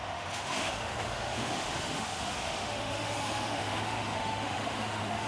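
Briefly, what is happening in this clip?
Off-road trial truck's engine running hard under load as the truck drives down into and through a deep mud pit.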